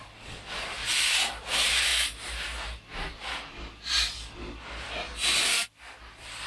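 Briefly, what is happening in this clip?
A few short rustling and handling noises over a steady low hum.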